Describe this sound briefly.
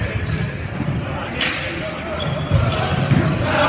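Volleyball rally on an indoor hardwood court: sharp slaps of hands and arms on the ball.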